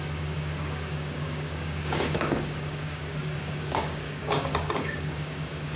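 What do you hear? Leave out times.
Metal engine parts of a Honda GX120 being handled.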